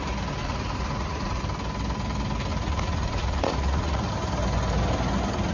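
A vehicle engine idling with a steady low rumble, broken once a little past halfway by a single sharp click or knock.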